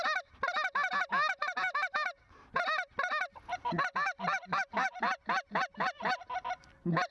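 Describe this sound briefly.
Goose calls blown hard by hunters.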